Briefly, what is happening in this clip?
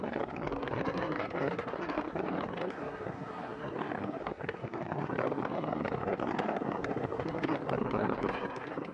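Wind buffeting the microphone over the steady running of a snowmobile under way.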